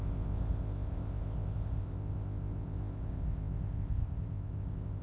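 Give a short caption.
Steady low rumble of road and wind noise from a car driving a mountain road.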